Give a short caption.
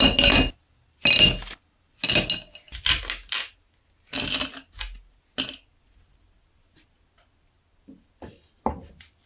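Metal pieces clinking and tapping against each other and a hard surface.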